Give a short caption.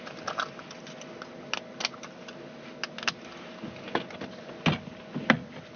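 Steady hum in the cockpit of a Pilatus PC-24 parked with its engines not yet started, over scattered clicks, knocks and rustles as the crew handle switches, seat belts, headsets and sunglasses.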